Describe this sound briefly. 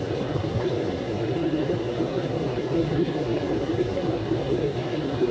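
An electric fan running steadily: an even whooshing rush with a steady low hum.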